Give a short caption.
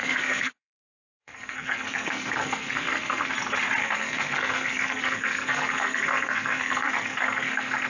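Battered porgy sizzling and crackling as it fries in hot oil in a skillet, over a steady low hum.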